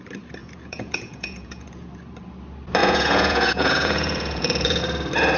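A metal fork stirring a wet strawberry and baking soda paste in a small glass bowl. At first there are light clicks of the fork against the glass. About two and a half seconds in it becomes a loud, fast whisking with rapid scraping against the bowl.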